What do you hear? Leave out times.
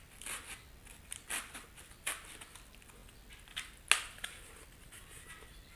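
Utility knife blade slitting the packing tape on a cardboard shipping box and the box being worked open: a run of short, irregular scratches and clicks.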